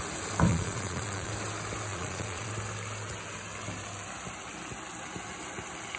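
Rice and wine simmering quietly in a pan, a steady soft bubbling. About half a second in, a sharp knock as a wooden spoon is set down on a wooden cutting board, and a low steady hum runs on for a few seconds after it.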